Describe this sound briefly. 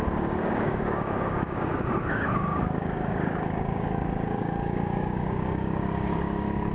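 Briggs & Stratton LO206 four-stroke kart engine running at racing speed. Its pitch climbs slowly along the straights and drops several times as it comes off the throttle for corners.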